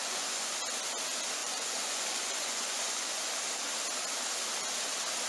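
Fast river water rushing and churning steadily around a truck cab stuck in the current.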